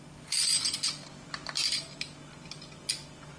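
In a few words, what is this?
kitchen knife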